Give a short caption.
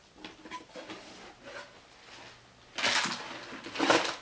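A cardboard mailer box and small packaged products being handled and set down: rustling and scraping, with a string of light knocks and clatters that come and go.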